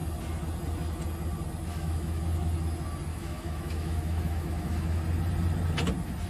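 Pickup truck running, heard from underneath near its driveshaft and exhaust: a steady low drone. One brief sharp tick about six seconds in.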